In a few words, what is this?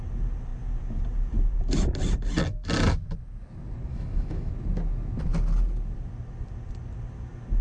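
cordless drill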